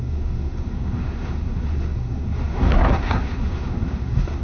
Clothing Ruffle 03-2
Foley of the soft rustling of some clothes.